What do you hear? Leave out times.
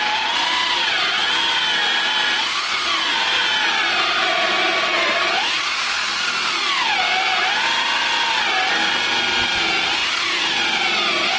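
Corded electric drill running a hole saw into a wooden floorboard, its whine wavering up and down in pitch.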